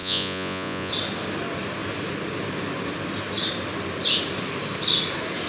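A bird chirping over and over, short high chirps about twice a second, over a steady background hiss.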